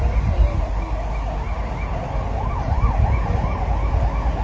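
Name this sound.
siren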